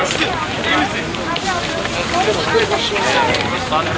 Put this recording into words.
Recorded in winter during the saturdays regular market. Vendors, seagulls, cars, snow, plastic bags